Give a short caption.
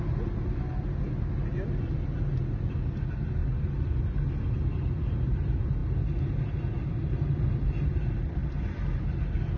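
Steady low engine and road rumble of a car heard from inside its cabin while driving.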